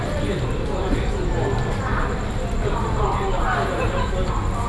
At the train station platform, Train arrives at the station